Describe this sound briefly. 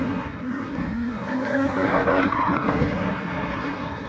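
VY Commodore V6 ute doing a burnout: the engine is held at high revs while the rear tyres spin and squeal.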